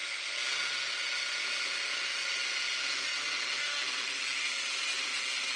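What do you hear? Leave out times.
DeWalt angle grinder with a thin cutoff disc running steadily as it cuts into a flat aluminium bar. The bar is scored deeply rather than cut all the way through, so the piece can later be bent loose.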